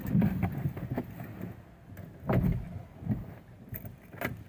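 A few dull knocks and rustles inside a car cabin, from someone moving in the driver's seat and handling things before turning the key. The loudest knocks come about half a second in and about two and a half seconds in. No engine is running yet.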